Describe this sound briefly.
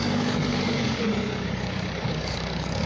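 Diesel engine of a backhoe loader working, its pitch rising and falling again and again as the hydraulics are loaded.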